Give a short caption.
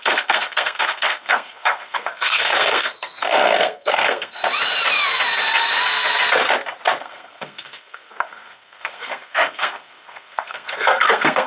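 Cordless drill spinning a drum drain auger while its cable is fed into the drain. The cable rattles and clicks through short, stop-start runs.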